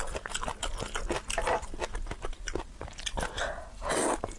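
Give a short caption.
Close-miked eating of luosifen rice noodles in spicy broth: wet slurping of the noodles and chewing with mouth smacks, with a few louder slurps along the way.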